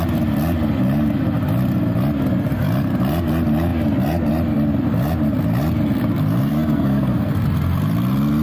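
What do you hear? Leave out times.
Drag car's engine blipped over and over, the revs rising and falling in quick arcs.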